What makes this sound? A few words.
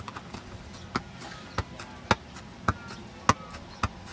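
impacts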